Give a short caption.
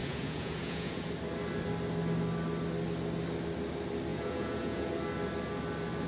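Mazak VCU 500A 5X five-axis CNC vertical machining center running a machining cycle, a steady mechanical hum with coolant spraying inside the enclosure.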